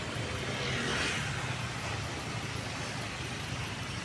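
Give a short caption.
Street traffic of cars, scooters and motorcycles passing close by, engines running with a steady low rumble.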